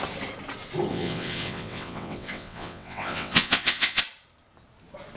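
Lit charcoal being raked and spread across a kettle grill's charcoal grate with a metal tool, scraping and rattling. About three and a half seconds in comes a quick run of sharp metallic clinks, then it goes much quieter.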